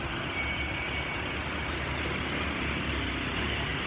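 Busy road traffic, mostly motorbikes and scooters with some cars, passing close by with their engines running in a steady, continuous mix.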